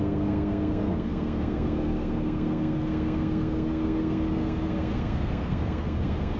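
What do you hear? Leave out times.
Mercedes E63 AMG twin-turbo V8 heard from inside the cabin near its top speed of about 290 km/h, with the engine buried in loud wind and road noise.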